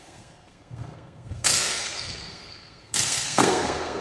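Steel longswords clashing blade on blade. A sharp strike about one and a half seconds in rings on with a thin, steady high tone, then two more clashes follow in quick succession about a second and a half later, each dying away slowly in the large hall.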